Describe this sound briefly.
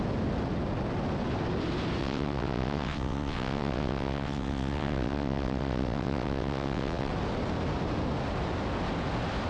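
Steady wind rush over an action-camera microphone on a Kawasaki 400 naked motorcycle at highway speed, with the engine running steadily underneath.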